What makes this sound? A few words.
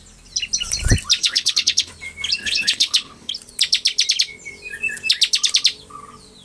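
prinia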